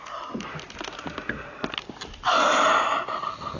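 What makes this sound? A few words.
gasp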